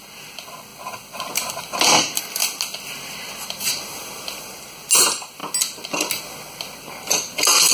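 Metal hand tools clicking and clanking against a brake line and its fittings: a string of separate sharp clicks and knocks, the loudest about one and a half seconds in and a cluster near the end.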